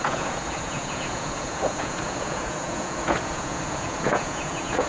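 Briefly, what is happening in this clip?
Insects buzzing in a steady, high-pitched drone, with scattered clicks and knocks throughout.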